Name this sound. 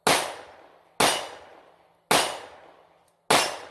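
pistol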